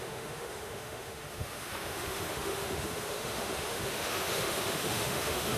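Ocean surf breaking and washing onto a sandy beach, a steady rushing noise mixed with wind buffeting the microphone, a little louder in the second half.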